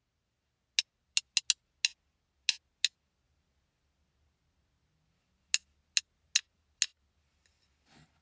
Sound effects > Objects / House appliances
had some drumsticks in the car and messed around with them a bit. recorded on my iPhone in my carmy